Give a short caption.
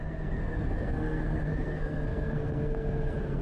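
Yamaha XJ6's inline-four engine running at a steady highway cruise under a dense low wind rumble.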